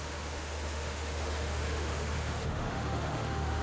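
Pumped floodwater gushing out of a large discharge hose onto the ground: a steady rushing noise over a low engine hum. The hiss thins out about two-thirds of the way through.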